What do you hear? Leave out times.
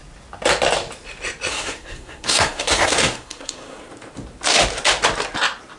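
Wooden-framed glass door knocking and rattling against its frame as it is manoeuvred into the doorway, in about five short bursts of rapid clattering knocks.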